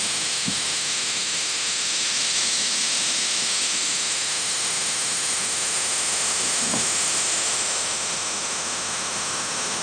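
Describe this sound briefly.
Steam hissing from a small model vertical boiler setup, swelling louder in three surges.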